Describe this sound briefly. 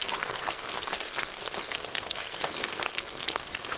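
Food frying in hot oil in a pan: a steady sizzle with many small crackling pops throughout.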